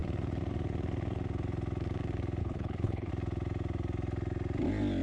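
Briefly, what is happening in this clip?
Dirt bike engine running under way.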